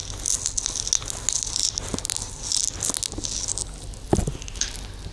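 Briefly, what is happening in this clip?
Fingertips rubbing and tapping on the rubber ears of a binaural microphone, heard right at the ear as dense crackly scratching with many small sharp clicks.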